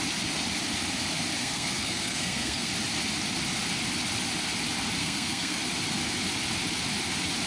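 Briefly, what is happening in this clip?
Small waterfall pouring onto rock and into a pool, a steady, even rushing noise.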